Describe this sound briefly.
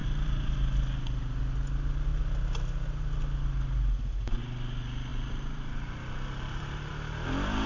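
Polaris Sportsman ATV engine running as the machine is ridden, heard from the seat, with a heavy low rumble.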